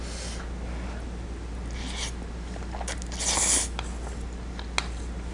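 A person slurping spaghetti noodles in cream sauce: two short slurps early on and one longer, louder slurp about three seconds in, with a few small clicks between.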